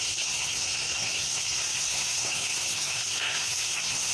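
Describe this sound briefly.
Chopped aromatics and whole spices sizzling in hot oil in a nonstick kadhai as a metal spoon stirs them.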